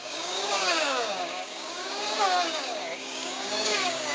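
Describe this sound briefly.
Corded electric hand planer cutting down the overgrown hoof wall of a draft horse's hoof. The motor whines.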